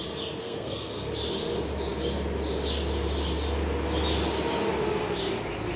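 Small birds chirping over and over, about two or three chirps a second, with a low hum that swells in the middle and fades again. The amplified speaker itself stays silent with its volume turned all the way up.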